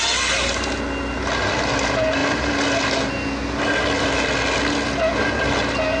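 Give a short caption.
Kesla 25RH harvester head on a Hitachi ZX138MF-5G excavator processing eucalyptus.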